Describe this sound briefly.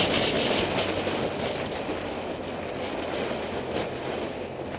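Wind rush and a steady low engine hum from a vehicle riding along a mountain road, with scattered light clicks and buffeting.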